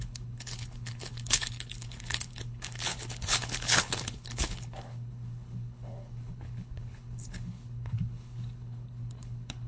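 Foil wrapper of a football trading-card pack being torn open and crinkled, most intensely from about half a second in to about four and a half seconds in, followed by quieter handling of the cards.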